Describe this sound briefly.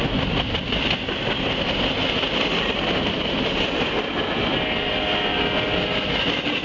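Freight train passing close.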